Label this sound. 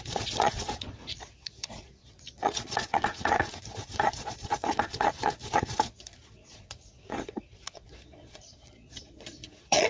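grinding stone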